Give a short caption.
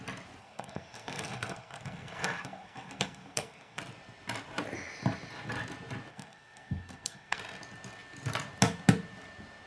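K'nex plastic rods and connectors clicking and snapping together by hand, with irregular light clicks and knocks of loose pieces against the table.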